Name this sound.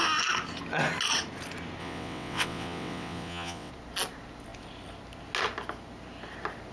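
baby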